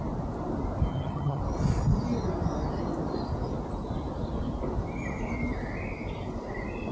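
Outdoor ambience: a steady low rumble of background noise with a few low thumps about one and a half seconds in, and several short bird chirps, most of them in the second half.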